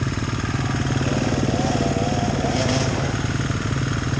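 KTM EXC 500 single-cylinder four-stroke enduro engine idling steadily with an even, rapid beat. For a couple of seconds in the middle, a wavering higher sound rises over it.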